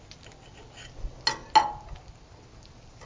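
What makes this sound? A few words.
griddle sizzle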